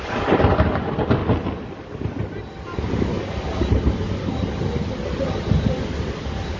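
Heavy rain and strong gusting wind in a thunderstorm, the wind buffeting the microphone with a low rumble. The gusts are loudest about half a second in.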